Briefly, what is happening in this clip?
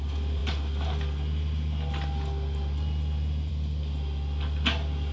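Hitachi mini excavator's diesel engine running steadily with a low drone while it digs, with a few sharp clanks and knocks from the working arm and bucket.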